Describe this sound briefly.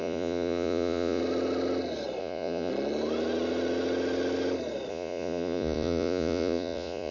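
Engine sound of a radio-controlled 6x6 MAN dump truck: a steady running note.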